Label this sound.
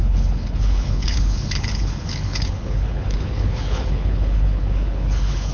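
spray can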